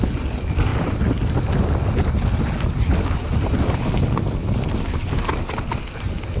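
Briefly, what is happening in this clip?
Wind buffeting a chest-mounted GoPro Hero 5 microphone during a fast mountain-bike descent, over the rumble of YT Jeffsy tyres on dirt and gravel, with frequent short clattering knocks from the bike on rough ground.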